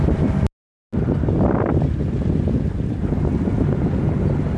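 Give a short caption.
Heavy wind buffeting the microphone aboard a moving boat, over a low steady engine drone and the rush of its churning wake.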